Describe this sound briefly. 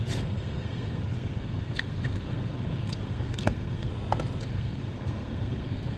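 A person eating rice with a metal spoon: chewing, with scattered sharp clicks of the spoon against a plastic food container, a few of them in quick succession, over a steady low hum.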